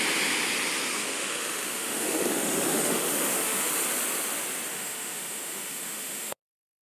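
Ocean surf breaking and washing up on a sandy beach: a steady rush that swells about two seconds in and slowly fades. Near the end it drops out completely for under a second, then the surf sound returns.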